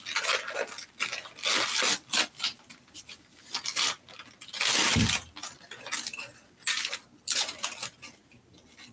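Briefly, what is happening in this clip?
Plastic protective wrap being pulled and torn off bicycle handlebars: irregular rustling and crinkling.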